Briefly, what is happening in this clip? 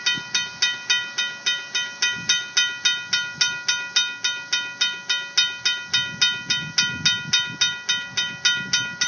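RACO mechanical crossing bell ringing with evenly spaced, rapid strikes, while a train of empty grain hopper cars rolls past.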